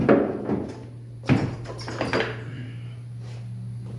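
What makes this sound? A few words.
hammer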